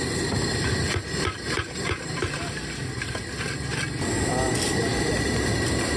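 A steel spice shaker shaken over fries in a steel bowl, giving a quick run of sharp metal clacks, about six in two seconds, with a few fainter ones after, over steady background noise.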